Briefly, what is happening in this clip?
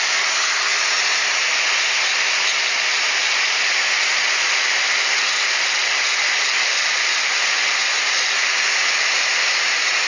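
Angle grinder with a thin cut-off disc: a steady whine as it spins free.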